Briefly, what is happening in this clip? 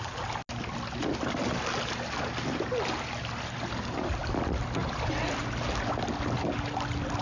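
Swimming-pool water.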